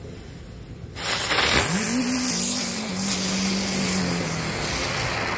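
A firework ground spinner (Comet 'Geisterstunde') burning and spinning: a loud hiss starts about a second in, with a low humming tone that rises briefly and then holds steady while it turns, and the hiss stops at the end. It spins freely rather than sticking.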